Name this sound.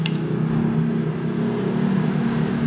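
desoldering pump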